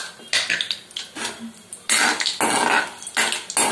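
Steel spoon clicking and knocking against a kadai while stirring dals in hot oil for a tempering, with a faint sizzle underneath. The knocks come as a series of sharp strokes, sparser at first and louder from about two seconds in.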